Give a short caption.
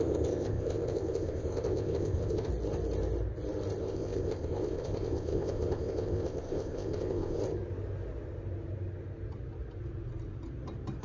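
Stick-welding arc from a Red Go 120 transformer arc welder burning a 3.2 mm electrode at a little over 100 A, a steady crackling sizzle.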